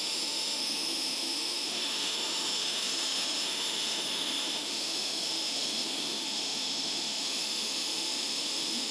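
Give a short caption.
Electric heat gun running steadily, its fan blowing hot air onto a carburetor float bowl held at its nozzle.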